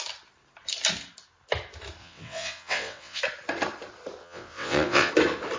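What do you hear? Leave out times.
Loose Lego bricks rattling and clattering inside the clear plastic dust container of a bagless Bosch BGS21X320 vacuum cleaner as it is handled, in several bursts.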